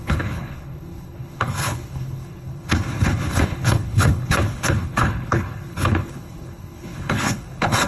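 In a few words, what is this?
knocks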